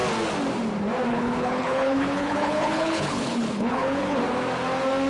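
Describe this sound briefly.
A car engine accelerating hard through the gears, loud.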